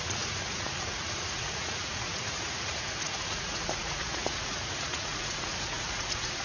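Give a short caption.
Steady, even hiss with scattered faint ticks.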